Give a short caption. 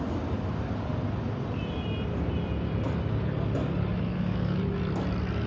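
A heavy truck's diesel engine idling, a steady low hum.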